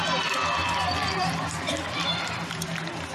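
Outdoor crowd voices: many people chattering and calling out at once over a steady low hum, a little louder at the start and easing off slightly.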